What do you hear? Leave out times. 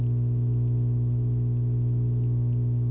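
A steady low hum, one strong deep tone with a stack of overtones above it, unchanging throughout.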